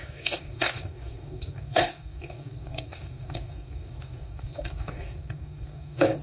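Plastic ketchup squeeze bottle being handled and squeezed over a steel bowl of meatloaf mix: scattered soft clicks and taps, with one sharper click about two seconds in and another near the end.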